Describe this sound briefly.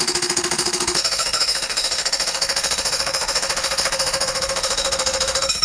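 Hilti TE 3000-AVR electric jackhammer breaking up a concrete slab: a loud, continuous rapid hammering of the chisel bit into the concrete.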